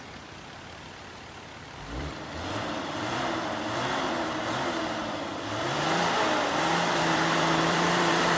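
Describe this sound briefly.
Toyota Land Cruiser LJ70's four-cylinder diesel engine revving hard as it pushes through deep snow, tyres spinning and throwing snow.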